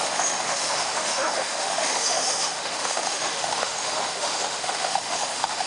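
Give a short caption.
Many shod horses' hooves clip-clopping on a paved road, with the rattle of the wheels of horse-drawn gun carriages rolling past.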